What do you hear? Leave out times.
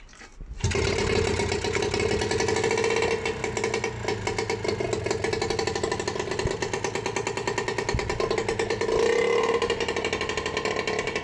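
Some clicks and knocks of the starter cord being readied.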